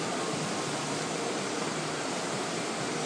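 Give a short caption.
Steady rushing of water pumped in a thin sheet over an artificial standing-wave surf machine, loud and even throughout.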